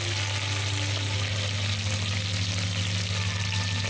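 Ghee sizzling steadily in an aluminium pot as mint and pandan leaves fry in it, with a steady low hum underneath.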